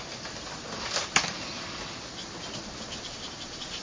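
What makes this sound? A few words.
paintbrush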